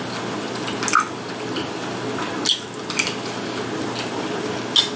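Metal fork clinking against a dinner plate three times while food is picked over, with faint eating sounds between the clinks.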